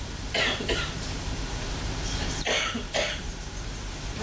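A man coughing several times, the coughs coming in short pairs with gaps of a second or two between, over a faint low hum.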